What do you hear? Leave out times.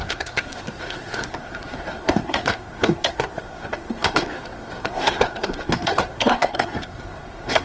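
Plastic retaining clips of a Land Rover Discovery 2 door card popping and snapping as the panel is prised off the door: a run of sharp plastic clicks and cracks in irregular clusters.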